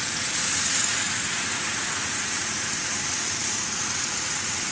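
Hot-air balloon inflation fan running steadily, a continuous loud motor and rushing-air noise, as an envelope is cold-inflated on the ground.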